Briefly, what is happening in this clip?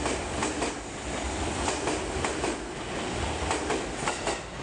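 JR 205 series electric commuter train departing: a steady hum while it stands.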